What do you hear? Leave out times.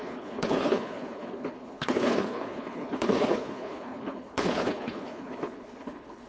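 Aerial firework shells bursting one after another, each sharp bang trailing off in an echo.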